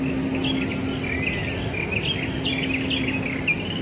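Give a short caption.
Varied bird chirps and twitters from several birds in the trees.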